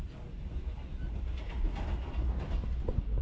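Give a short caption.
Passenger train coach running on the rails, heard from inside the coach: a steady low rumble.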